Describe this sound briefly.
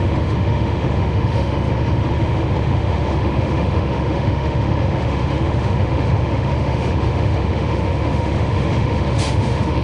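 2012 NABI 40-SFW transit bus's Cummins ISL9 diesel inline-six running steadily, heard from inside the cabin as an unchanging low drone.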